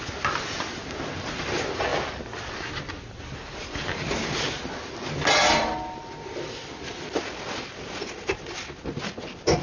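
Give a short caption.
A V-belt being worked by hand into the grooves of a multi-groove cast lathe pulley: belt and gloves rubbing and scraping on the pulley, with scattered metallic clicks.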